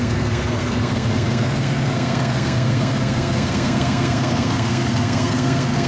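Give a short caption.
Union Pacific freight train passing: hopper cars roll by with steady wheel-on-rail noise.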